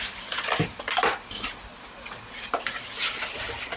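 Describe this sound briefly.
Scattered rustles, taps and clicks of small items being handled and rummaged through.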